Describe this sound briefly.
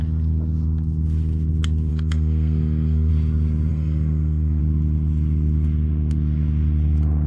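A motor running at a steady, unchanging pitch, with a few faint clicks over it.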